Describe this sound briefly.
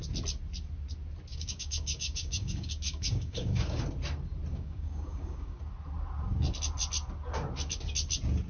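Small songbirds such as finches and canaries calling.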